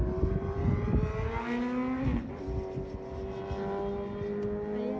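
A car engine accelerating hard. Its pitch rises for nearly three seconds, dips briefly about two and a half seconds in as at a gear change, then holds steady.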